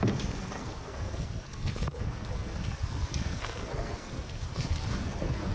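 Kayak paddles dipping and splashing in calm water, irregular splashes and drips from both paddlers' strokes, over a steady low rumble of wind noise on the microphone.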